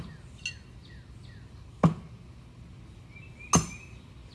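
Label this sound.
throwing knife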